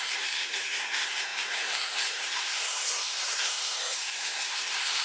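Several 1/8-scale nitro RC buggies racing, their small glow engines revving up and down at once in overlapping high-pitched tones.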